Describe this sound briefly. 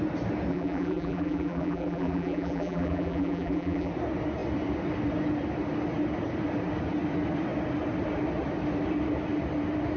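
An MTR M-Train electric multiple unit running at speed through a tunnel, heard from inside the car. It is a steady rumble with a strong, even hum and a few faint scattered ticks.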